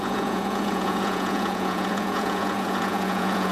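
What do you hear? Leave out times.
Metal lathe running with a steady hum while a 1/4-inch twist drill, fed from the tailstock, cuts into a spinning phosphor bronze bar, dry. The bronze is sticky and grabs the drill, and it heats quickly.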